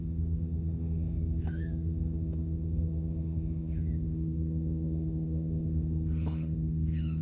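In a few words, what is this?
bird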